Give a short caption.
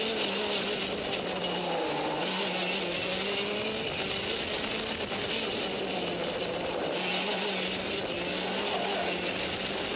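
Racing kart engine heard from on board at speed, its pitch rising and falling several times as the driver accelerates and lifts off for the corners, over a steady hiss.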